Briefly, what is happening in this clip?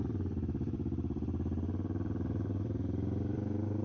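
2019 Kawasaki Ninja 650's parallel-twin engine running while riding, its revs rising and falling several times.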